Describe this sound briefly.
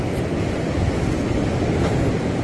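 Steady low rumble of wind buffeting the microphone, with a few faint scrapes and crunches from a hand digging in damp sand.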